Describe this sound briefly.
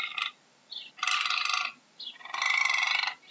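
Puma (cougar) vocalizing in a series of short calls.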